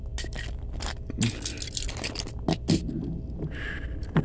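Diecast NASCAR Ford Mustang models being handled and set down on a hard surface: a few light clicks and faint scrapes, the sharpest click about three seconds in.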